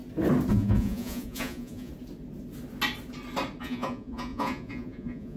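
Knocks and clicks of hand work on a wall-hung ceramic toilet pan: an Allen key working the fixing grub screws behind the pan, with one heavier low thump about half a second in, then a run of sharper clicks and taps.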